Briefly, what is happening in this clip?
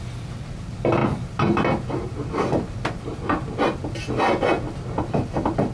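Metal wall-mount plate clanking and scraping against the metal mounting bracket on the back of a TV as it is set in place and shifted.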